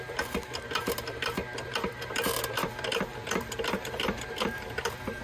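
Hydraulic jack in a shop press being pumped, clicking sharply about three times a second, as it pushes a worn wheel bearing out of its housing.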